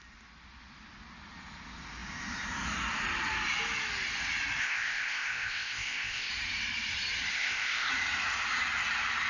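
PKP Intercity EU160 (Newag Griffin) electric locomotive and its passenger coaches passing at speed: the rush of wheels on rail and moving air builds over the first three seconds, then holds steady and loud as the coaches go by.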